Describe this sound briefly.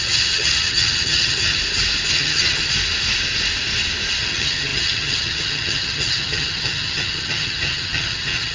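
BNSF freight train of covered hopper cars rolling past.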